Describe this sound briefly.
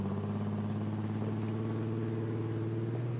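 Off-road vehicle engine running steadily during a rope tow up a steep trail climb.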